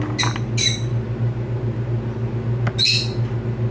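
A few short, high-pitched squawking calls, like a bird's: two near the start and a louder one about three seconds in. They sit over a steady low hum.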